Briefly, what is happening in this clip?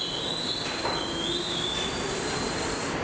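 R68 subway train rolling into a station with a dense rumble.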